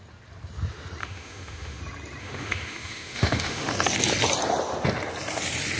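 A BMX bike ridden past close on a dirt trail, its tyres rolling over dirt and dry grass. The sound grows louder from about halfway through, starting with a sharp click.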